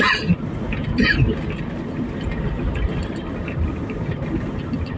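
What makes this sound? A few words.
cough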